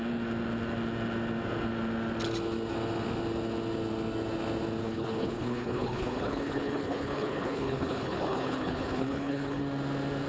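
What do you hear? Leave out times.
Onboard sound of a radio-controlled scale de Havilland Tiger Moth's motor and propeller in flight, a steady hum.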